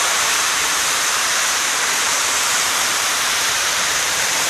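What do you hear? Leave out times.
Heavy rain pouring steadily onto a flooded street.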